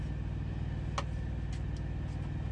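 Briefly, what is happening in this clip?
A truck's engine idling with a steady low hum.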